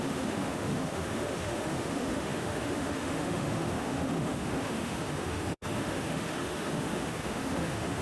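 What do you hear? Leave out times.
Heavy rain pouring down in a steady, dense hiss, with no thunder.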